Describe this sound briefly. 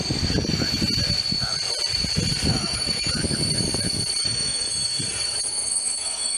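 Diesel railcar pulling into the platform and braking: a steady high-pitched squeal from its braking wheels over the rumble of the wheels on the rails.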